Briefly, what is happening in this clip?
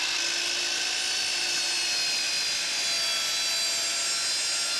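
Power saws cutting plywood sheets in several separate takes, mostly a table saw. Each cut has a steady blade whine and the sound of wood being cut.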